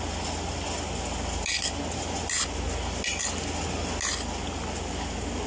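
A metal spoon clinking against an aluminium foil tray and a ceramic plate as food is served: about six short, sharp clinks at irregular intervals starting about one and a half seconds in, the last one a little longer, like a scrape.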